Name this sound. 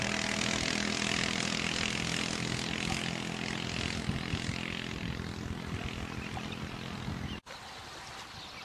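engine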